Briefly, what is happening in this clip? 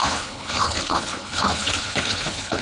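Pork spine bones frying in a wok over a gas flame, a steady sizzle broken by irregular knocks and scrapes as a metal ladle stirs and the bones are tossed against the pan. The bones are being seared in oil with scallion and ginger before stewing.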